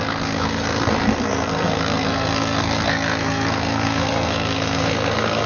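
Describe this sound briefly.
Tractor's diesel engine running loud and steady at a constant speed, close by.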